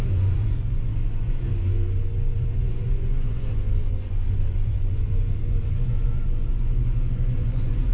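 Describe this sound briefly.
John Deere 6125R tractor's diesel engine running steadily under a low rumble.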